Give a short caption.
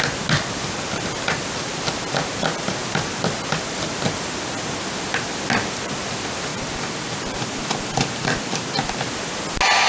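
A small screwdriver tip scraping and prying at the glued front panel of a ROCKR Bluetooth speaker.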